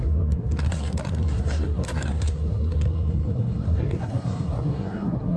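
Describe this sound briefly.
Car cabin on the move.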